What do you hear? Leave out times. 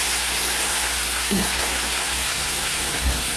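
Fresh doron (Leucas aspera) leaves and chopped garlic sizzling in hot oil in a steel kadai, just added over fried onion and dry fish. A steady hiss, with a couple of light knocks of the spatula against the pan.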